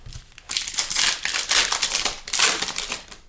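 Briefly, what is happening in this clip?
Foil trading-card pack wrapper crinkling and tearing as it is opened, in two bouts.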